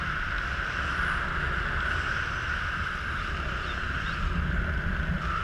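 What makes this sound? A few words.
wind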